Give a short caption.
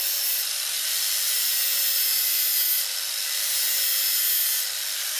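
A handheld power tool working on metal parts: a loud, gritty grinding noise with the motor's pitch wavering under load.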